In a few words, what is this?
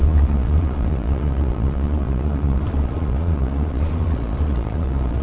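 car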